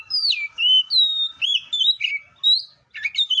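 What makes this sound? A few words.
magpie-robin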